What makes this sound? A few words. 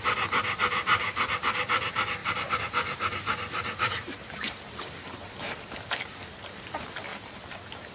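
dog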